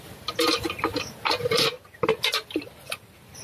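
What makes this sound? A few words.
water tap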